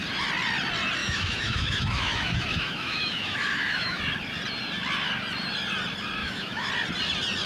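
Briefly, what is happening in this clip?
Dense, continuous chatter of a large flock of red knots calling in flight, many short overlapping nasal calls at once.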